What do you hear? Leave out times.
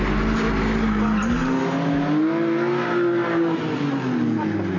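A drifting car.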